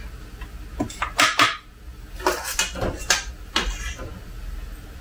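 Metal spoon clinking and scraping against a metal muffin tin as thick batter is spooned into the cups: a run of sharp clinks, the loudest pair about one and a half seconds in, with more scattered through the next two seconds.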